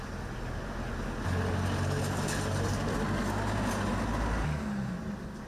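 A motor vehicle's engine running, a steady low hum that grows louder about one and a half seconds in and drops off suddenly about four and a half seconds in, over street traffic noise.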